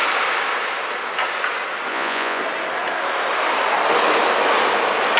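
Ice rink ambience: a steady hiss of hockey skate blades gliding and scraping on the ice over the arena's background noise, with a few light clicks, growing a little louder in the last two seconds.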